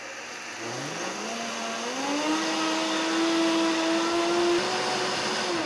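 Vitamix blender grinding rolled oats into oat flour. The motor speeds up about half a second in, runs steadily at high speed, then winds down and stops near the end.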